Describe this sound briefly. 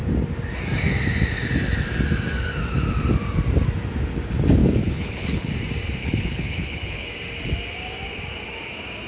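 Electric train (JR West 223 series) running at low speed: a low rumble of wheels on rail with irregular clanks, fading over the stretch.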